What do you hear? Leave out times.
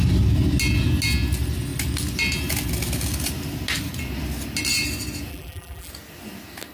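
Steel knife scraping the soaked outer layer off a chunk of white clay in short, repeated strokes.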